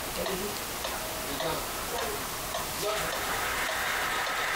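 Overocean pendulum wall clock's movement ticking faintly and evenly, a little under two ticks a second. The clock keeps running only when hung tilted a little to one side; hung straight, it stops.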